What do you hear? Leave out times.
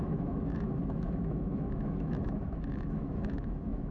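Racing road bicycle at speed: a steady rush of wind on the action camera's microphone and tyre and drivetrain noise.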